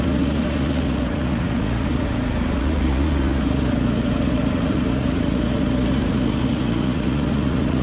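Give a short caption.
Wheel Horse 310-8 garden tractor's single-cylinder engine running steadily under load as it drives a front-mounted snowblower through heavy snow. The engine tone holds even throughout, with only slight shifts in the low rumble.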